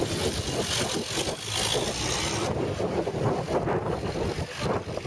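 WWII military vehicles driving past in a convoy, led by a Willys-type jeep with an M8 Greyhound six-wheeled armoured car behind, their engines running at low speed in a steady rumble.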